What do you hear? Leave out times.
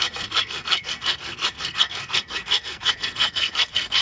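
Bow saw cutting through a branch propped across a log, in quick back-and-forth strokes. The strokes come in four bouts, with short pauses between them that hold a few sharp knocks.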